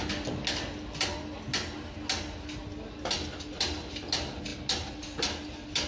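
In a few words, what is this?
metal knocking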